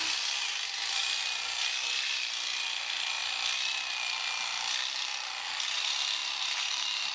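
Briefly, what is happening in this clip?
Electric fillet knife running steadily as it cuts a fillet from a sucker, a continuous buzz with a high motor whine that wavers slightly in pitch.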